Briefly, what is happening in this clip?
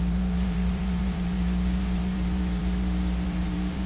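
Steady electrical mains hum over an even tape hiss, unchanging throughout; the passing freight train itself is not heard.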